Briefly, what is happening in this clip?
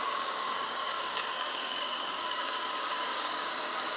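Small 1930s steam turbine with high- and low-pressure stages running steadily on steam at about 50 psi: a constant rushing hiss with faint high steady tones in it.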